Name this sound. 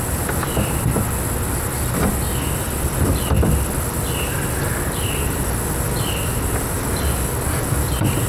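insect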